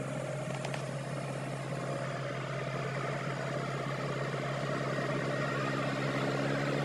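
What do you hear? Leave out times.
A road roller's engine running steadily as it compacts fresh asphalt.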